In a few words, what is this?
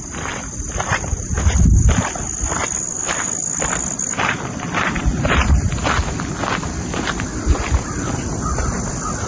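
footsteps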